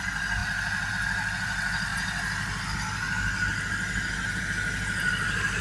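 Same orchard tractor's 90-horsepower diesel engine running steadily under load while ploughing, a fast low throb with a steady high whine over it.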